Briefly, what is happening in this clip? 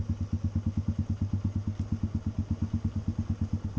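Motorcycle engine running steadily while riding along, with an even, rapid pulsing beat.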